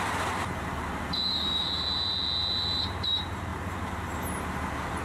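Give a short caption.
Diesel railcar of the KiHa 185 series idling at a standstill: a steady engine hum under a haze of noise.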